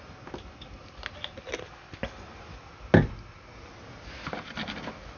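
Light clicks and knocks of kitchen items being handled on a worktop, with one louder knock a little past halfway and a short patter of small ticks near the end.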